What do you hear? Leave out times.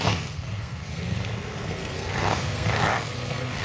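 Demolition derby cars' engines running and revving together, with several sharp bangs of cars colliding.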